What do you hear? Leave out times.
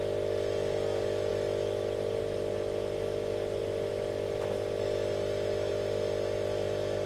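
Air compressor motor running steadily without a break, a loud even hum with a hiss above it.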